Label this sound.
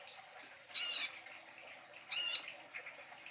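sunbird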